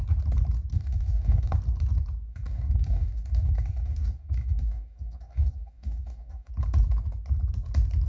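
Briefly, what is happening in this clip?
Typing on a computer keyboard through a participant's open call microphone: dense, irregular rapid keystrokes, heavy and thudding in the low end.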